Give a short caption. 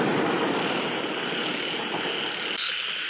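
7-inch canister shells from a Miracle Fireworks 'Ginormous Shells' kit going off: sharp launch thumps and loud cracking aerial bursts, several reports in all, over a steady background chorus of frogs.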